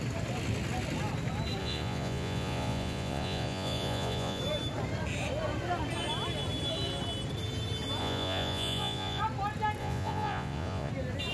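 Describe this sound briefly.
Crowd of people talking over steady street traffic noise, with vehicle horns sounding several times.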